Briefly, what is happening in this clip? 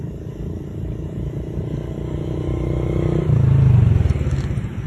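A passing motor vehicle's engine.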